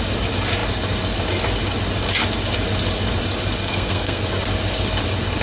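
Thinly sliced onions frying gently in olive oil in a pan, a soft steady sizzle, with a couple of faint clicks from hands peeling garlic.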